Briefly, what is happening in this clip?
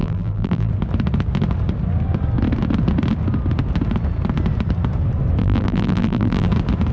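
Aerial fireworks display: a continuous barrage of shell bursts and dense crackling over a heavy low rumble.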